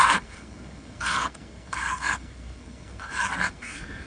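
Marker pen writing on a white sheet, four short, faint scratching strokes as the figure 5 and a percent sign are drawn.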